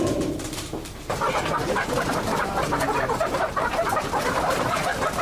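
A flock of caged laying hens clucking and calling in a dense chorus, which starts suddenly about one and a half seconds in. Before it comes a short clunk and scrape from the steel door of a wood-fired heater being latched shut.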